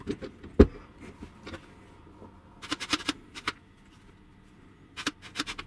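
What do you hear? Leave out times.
Small clicks and knocks of 3D-printed plastic parts and metal guide rods being fitted together and handled.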